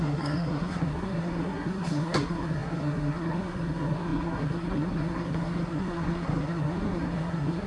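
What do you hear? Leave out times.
Diesel route bus running on the road, heard from on board: a steady, layered engine hum with road noise.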